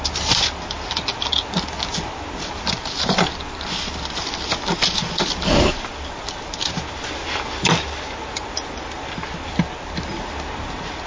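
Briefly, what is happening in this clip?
Irregular small clicks and taps of a model railway rail being slid into the plastic chairs of a P4 turnout kit's sleeper base, with the track and template handled between.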